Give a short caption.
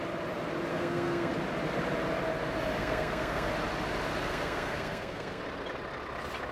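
Scania R 650 V8 truck pulling a lowboy trailer, its engine running at low speed while it manoeuvres on a wet road, with tyre noise.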